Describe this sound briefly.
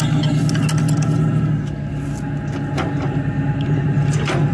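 Ride-on miniature railway train rolling over steel track: a steady low rumble with scattered sharp metallic clicks as the wheels cross rail joints and a spring switch.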